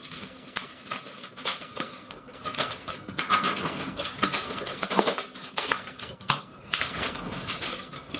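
Black bubble-wrap parcel wrapping crinkling and crackling as it is cut open with scissors and pulled off a cardboard box, in dense irregular crackles and snips.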